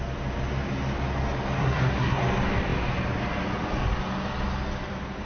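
City street traffic: a heavy motor vehicle's engine rumbling close by, its noise swelling about halfway through and easing off as it passes.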